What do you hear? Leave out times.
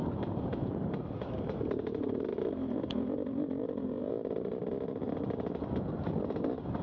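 Enduro motorcycle engine running under load on a dirt trail, its pitch rising and falling constantly with the throttle. Clatter from the bike runs throughout, with a few sharp clicks.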